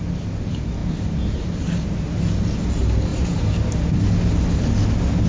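Marker pen writing on a whiteboard: short, faint scratchy strokes as letters are drawn, over a low steady room hum.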